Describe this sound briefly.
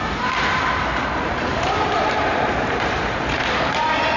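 Ice hockey play in a large arena: several sharp knocks and thuds of pucks and sticks against the boards, under unintelligible shouts from players and spectators.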